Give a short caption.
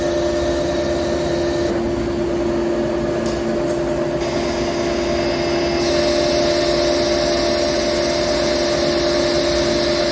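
Hankook PROTEC-9NC CNC lathe running, a steady machine hum with two held tones.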